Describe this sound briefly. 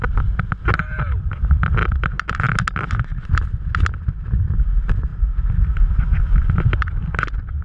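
Wind buffeting the microphone and water splashing and slapping against an inflatable towable tube being pulled at speed behind a motorboat, with many sharp splash knocks.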